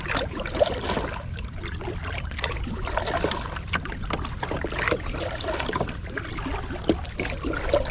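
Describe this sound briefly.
Small waves lapping and splashing against a plastic kayak hull as it moves across a lake, in many small irregular splashes with a few sharper slaps. A steady low rumble of wind on the microphone runs underneath.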